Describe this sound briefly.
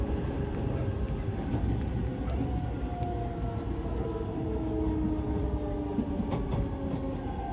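Hanshin 9000 series electric train heard from inside the car while running, with wheel and track noise under the electric motor whine.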